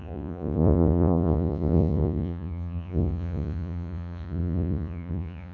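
Wind buffeting the phone's microphone: an irregular low rumble in gusts, loudest from about a half to two seconds in.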